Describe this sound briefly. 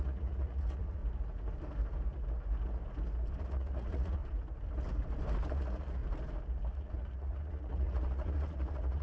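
Steady low rumble of a vehicle driving on a gravel dirt road, heard from inside the cab: engine drone mixed with tyre and road noise.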